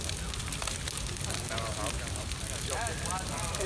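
Large outdoor bonfire burning with a steady low rumble and scattered sharp crackles and pops. Faint voices murmur in the background a few seconds in.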